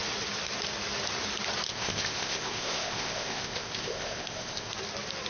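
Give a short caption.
Small hail falling steadily: a dense hiss dotted with many sharp ticks as the ice pellets strike a tarpaulin-covered table and the paving.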